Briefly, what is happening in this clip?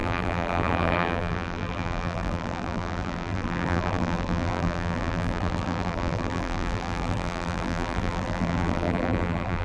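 Jet airliner's engines running at climb power just after takeoff: a steady, heavy rumble that swells and fades slowly, with a faint high whine that slowly drops in pitch.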